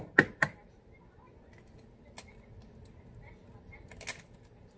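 An egg knocked sharply three times to crack its shell, then, about four seconds in, a brief crackle as the shell is pulled apart over a mixing bowl.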